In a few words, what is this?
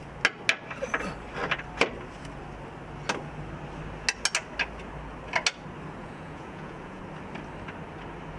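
impact wrench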